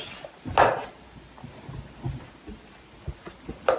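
Small plastic toy parts clicking as a plastic spinning top is handled and its orange spindle is pushed into the green disc: a sharp click about a second in and a lighter one near the end.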